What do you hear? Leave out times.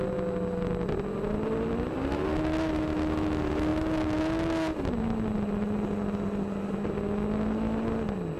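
Onboard sound of a Legends race car's Yamaha motorcycle engine under racing load. It holds a steady note.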